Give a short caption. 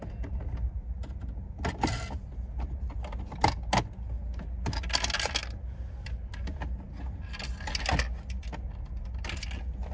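Plastic interior trim of a Mercedes 190E's centre console clicking and rattling as it is worked loose and handled: a string of irregular clicks and clatters.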